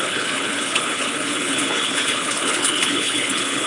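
Beaten egg sizzling steadily on a hot flat iron griddle as it spreads into an omelette, with a faint click or two.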